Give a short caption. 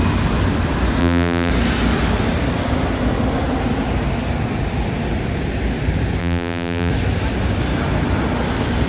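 Steady low rumble of a jet airliner that has just landed and is rolling out on the runway.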